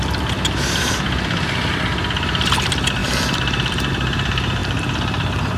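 A steady low engine hum, with a few small splashes of hands and feet in shallow muddy water.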